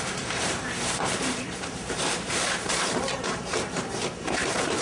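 Border Collie puppy moving and mouthing a toy on a plastic-sheet pen floor: irregular small clicks and crinkles of plastic, busier in the second half.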